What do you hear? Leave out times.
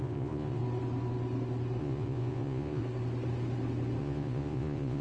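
Direct-drive top-loading washing machine in its spin cycle.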